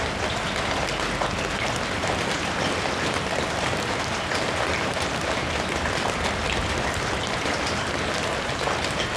Soundscapes > Nature
Recording of rain and thunder. You can hear a moaning and purring cat that passes the microphone. (This is the long version, a shorter version exist too.) Zoom F3 Rode NTG5
animal, cat, moan, moaning, pet, purr, rain, thunder, weather